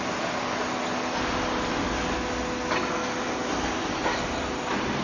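Steady mechanical hum of roll forming machinery running, with a faint steady tone and a couple of light clicks about three and four seconds in.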